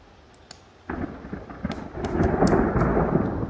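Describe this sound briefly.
Thunder rolling.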